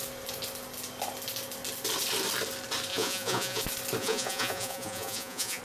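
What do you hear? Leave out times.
Cumin seeds frying in hot oil in a steel kadai for a dal tadka, sizzling and crackling.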